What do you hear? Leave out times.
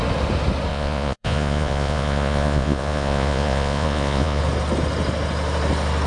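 Cummins 855 six-cylinder turbo diesel of a 1979 Chevrolet Titan N90 cab-over truck running as the truck drives slowly, a steady low engine drone.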